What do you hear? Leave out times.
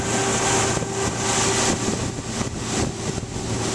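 Tow boat's engine running steadily, with wind buffeting the microphone.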